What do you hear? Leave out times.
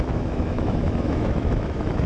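2015 Yamaha R1's crossplane inline-four engine running under way, its pitch rising and falling with the throttle, buried in heavy wind rush on the bike-mounted microphone.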